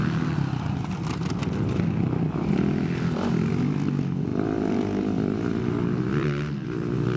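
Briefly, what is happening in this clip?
Motocross dirt bike engines racing, several at once, their pitch rising and falling over and over as the riders open and close the throttle and shift through the gears.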